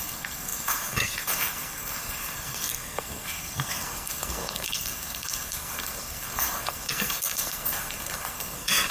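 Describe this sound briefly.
Eating sounds: a spoon and fork clinking and scraping on a plate of fried rice, with chewing and crunching.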